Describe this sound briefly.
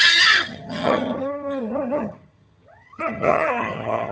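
A husky vocalizing in four bouts of drawn-out, wavering calls, with a few short barks among them.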